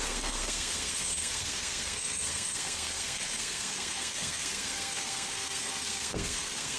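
Waterfall: a steady rush of falling water, with a single sharp click about six seconds in.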